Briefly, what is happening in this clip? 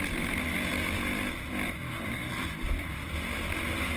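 Motocross dirt bike engine revving up and falling off again and again as it is ridden hard around a dirt track, heard from the bike itself with a rumble of wind and chassis noise on the microphone.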